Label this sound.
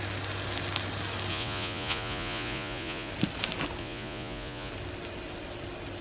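molten rock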